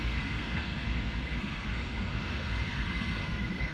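Freight train rolling away into the distance: a steady, even rumble of wagons on the rails, with a faint thin high tone over it.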